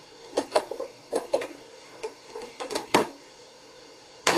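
A car hood being closed: a series of light clicks and knocks as the hood is handled and lowered, then one loud thud near the end as it is pushed down and latches shut.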